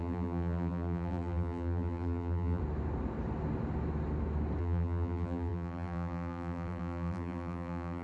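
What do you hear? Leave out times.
Airbus A320 cabin noise in cruise: a steady jet-engine and airflow drone with a low hum.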